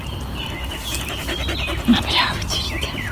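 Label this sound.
voice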